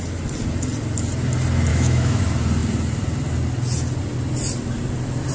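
A low background rumble that swells and then eases, with a few short scrapes of a small blade on enamelled copper magnet wire in the second half, stripping the insulation from a winding lead.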